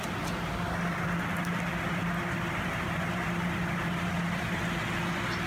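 Stationary TEMU2000 Puyuma Express electric train humming steadily with a low tone from its on-board equipment. A second, higher tone joins about two seconds in.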